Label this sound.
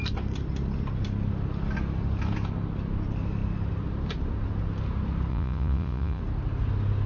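e-bike brakes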